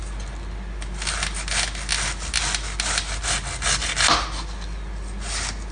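Bread knife slicing a half head of cabbage into thin shreds on a wooden cutting board: a run of quick slicing strokes, with one sharp knock of the blade on the board a little past four seconds in.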